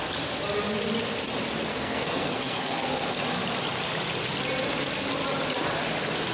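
Water splashing and trickling steadily in a lobby fountain.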